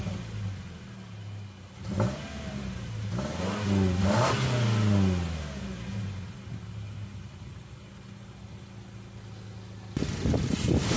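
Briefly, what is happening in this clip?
2015 Subaru Forester's 2.5-litre boxer four-cylinder engine revved in park, heard at the tailpipe.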